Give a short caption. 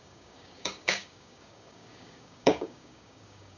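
Hard plastic parts of a magnetic car phone mount set down one by one on a wooden table: about half a dozen sharp clicks and knocks.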